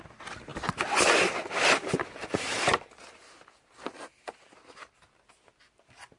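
Cardboard phone packaging being slid open, a rough scraping rush lasting about two seconds, then a few light taps and clicks as the box is handled.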